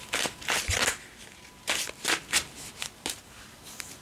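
A deck of tarot cards shuffled by hand: short, irregular bursts of cards slapping and riffling together.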